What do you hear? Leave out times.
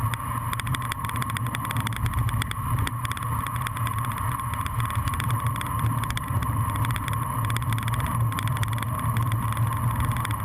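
Steady, loud wind rush buffeting a bicycle-mounted camera's microphone during a fast downhill coast.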